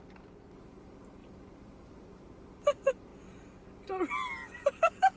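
Steady low hum inside a car cabin. In the second half come a few short wordless vocal sounds, hums or murmurs, and near the end a quick run of short notes that step up in pitch.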